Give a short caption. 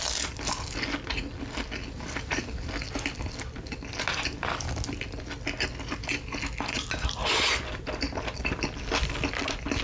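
Close-miked eating sounds: chewing mouthfuls of rice and side dishes, with a spoon and chopsticks clicking against a plastic lunch-box tray. There are louder rustling bursts a few times.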